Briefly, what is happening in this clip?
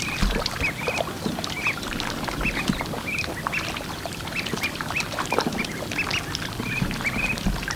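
White ducklings dabbling in a muddy puddle: bills slurping and splashing in the shallow water, with frequent short high peeps.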